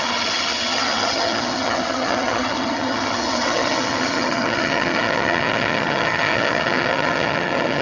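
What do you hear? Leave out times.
Dassault Falcon 7X business jet's three Pratt & Whitney Canada PW307A turbofans running with a steady whine as the jet lines up on the runway.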